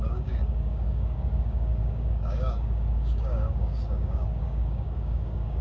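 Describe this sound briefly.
Steady low rumble of a truck's engine and tyres heard from inside the cab while driving through a road tunnel.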